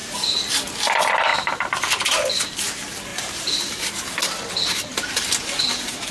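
Small clicks and rattles of dried whole spices being broken and handled by hand over a steel karai, with a sharp snap about four seconds in. A brief loud sound comes about half a second in, and a faint high chirp repeats roughly once a second.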